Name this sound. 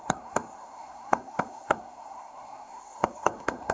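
window knock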